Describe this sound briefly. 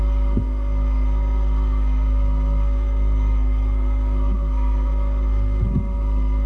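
Loud, steady electrical mains hum with a buzz of many steady tones.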